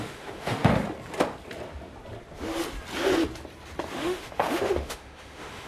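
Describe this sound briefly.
Things being handled and shifted on cupboard shelves: scattered light knocks, clicks and rubbing as boxes and items are moved around.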